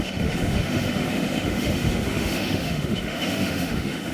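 Diesel engine of a Kubota combine harvester running steadily, a dense mechanical rumble. A faint, interrupted high whine sits over it.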